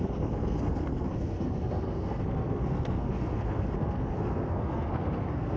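Wind buffeting the microphone with a steady low rumble while riding an electric unicycle over a grassy trail.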